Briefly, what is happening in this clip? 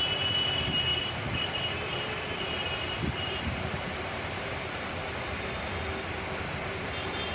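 Road traffic noise with vehicle horns tooting again and again in short notes.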